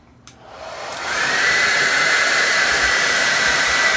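Handheld hair dryer switched on: its rushing airflow and motor whine build over about a second, then run steadily before cutting off suddenly at the end.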